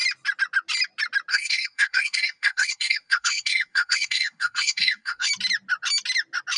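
Grey francolin (dakhni teetar) calling: a fast, unbroken run of short, sharp, high notes, about six a second.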